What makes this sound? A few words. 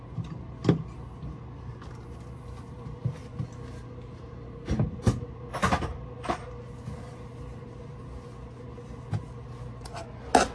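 tools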